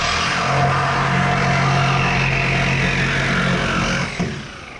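Power tool cutting through the sheet steel of a car door. It starts abruptly, runs steadily for about four seconds with a low hum under a harsh hiss, then dies away.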